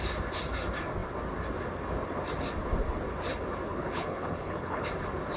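Pen writing on lined paper: short, irregular scratching strokes, several a second, over a steady low background hum.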